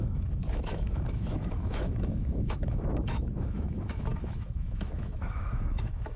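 Ice chisel chopping into slushy snow and ice: dull thuds about every half second, over a steady low rumble.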